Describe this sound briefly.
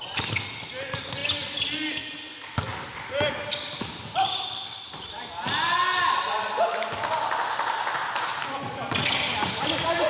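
Live basketball game sound in a gymnasium: a basketball dribbled on the hardwood court, with players' voices calling out across the hall.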